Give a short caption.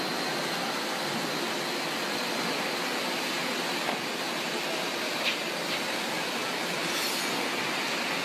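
Steady, even roar of factory machinery around a multi-deck veneer dryer.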